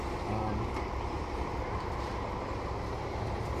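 Steady low rumble of vehicle or road-traffic noise.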